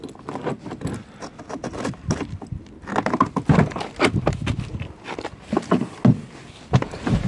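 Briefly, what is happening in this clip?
Keys jangling and clicking, with rustling and knocks as the door of a snow-covered 1988 Volkswagen Jetta is opened and someone gets into the seat.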